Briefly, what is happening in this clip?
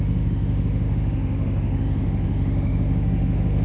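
Jeep Wrangler Rubicon 392's 6.4-litre HEMI V8, through an aftermarket exhaust, rumbling at low revs as the Jeep crawls over rocks, with scattered knocks and clatter of tyres on stone.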